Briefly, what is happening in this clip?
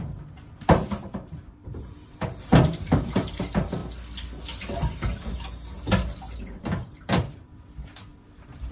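Kitchen work noises: scattered knocks and clatter of a knife, utensils and dishes on a counter.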